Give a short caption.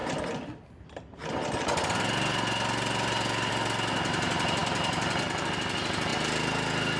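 John Deere JX75 push mower's small engine being pull-started: several short recoil-starter pulls that don't catch.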